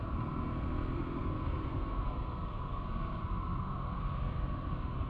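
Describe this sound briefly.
Honda CRF250 dirt bike's single-cylinder four-stroke engine running under way, its pitch climbing several times as it accelerates.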